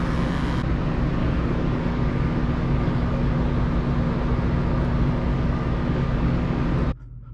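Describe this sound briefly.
Steady, loud whir of electric pet-grooming equipment with a low motor hum.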